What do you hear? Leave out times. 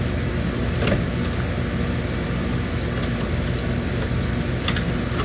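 Scattered light clicks and taps of hand work at the mirror mount inside a pickup truck's door, over a steady low background hum.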